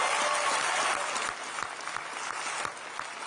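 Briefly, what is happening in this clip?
A room full of people applauding.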